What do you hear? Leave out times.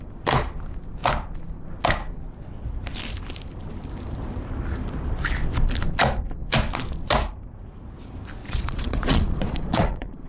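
Soft pink slime squished, stretched and pressed by hand, giving wet sticky squelches and many sharp pops and clicks, as borax activator is worked in to firm up slime that had gone too soft.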